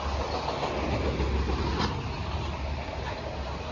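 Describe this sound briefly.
Freight train of autorack cars rolling past: a steady heavy rumble of wheels on rail.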